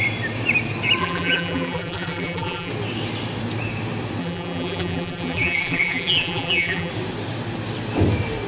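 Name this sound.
frying food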